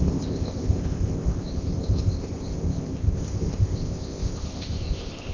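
Forest ambience: faint, short bird chirps scattered over a low, uneven rumble.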